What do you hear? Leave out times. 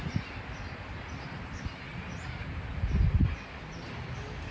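Wind buffeting the microphone in uneven low gusts.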